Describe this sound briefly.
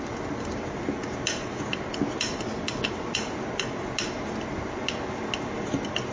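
Screwdriver turning a small screw with a washer into a black multirotor frame plate.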